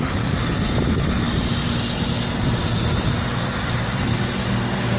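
John Deere 6620 combine's diesel engine running steadily, with a steady low hum, and a few low knocks in the first second.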